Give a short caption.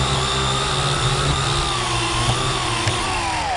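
Quadcopter drone's electric motors and propellers whirring steadily in a hover.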